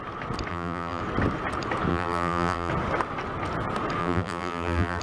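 Riding noise from a bicycle rolling along a paved road: a steady rush of wind and road noise on the handlebar-mounted microphone, with small rattles and knocks scattered through.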